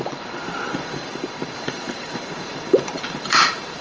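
A briar tobacco pipe being puffed while it is relit with a brass flip-top lighter: faint soft puffs and lip pops, then a single sharp click from the lighter about three and a half seconds in.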